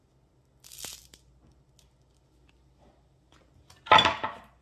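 Crusty, freshly baked ciabatta being handled on a wooden cutting board: a few short crackles of the crisp crust, the loudest about four seconds in.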